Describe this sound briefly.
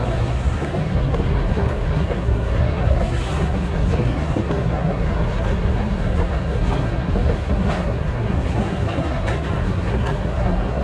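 Loaded covered hopper cars of a freight train rolling steadily past at close range: a heavy rumble with wheels clacking over rail joints.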